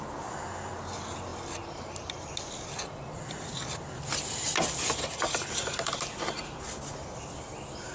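A short run of sharp clicks and taps from a plastic corner-rounding template and pencil being handled on a plywood board, marking a rounded corner. It starts about four and a half seconds in, the loudest tap first, and lasts about two seconds. Otherwise only a faint background.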